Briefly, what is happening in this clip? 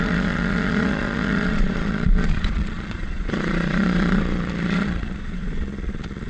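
Dirt bike engine running on a trail, its pitch rising and falling with the throttle.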